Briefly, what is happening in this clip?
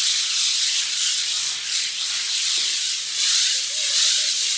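Coarse sandpaper on a hand pad rubbed in circles against a painted concrete pool wall, a continuous scratchy rasp that swells and dips with each stroke. The old paint is being keyed for a fresh coat.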